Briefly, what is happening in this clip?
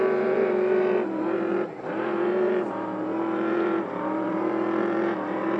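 Six-litre race boat's engine running at speed, heard from a distance.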